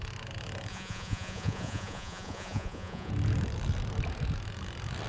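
Wind buffeting the microphone, a low rumbling noise that gusts up and down, louder around the middle.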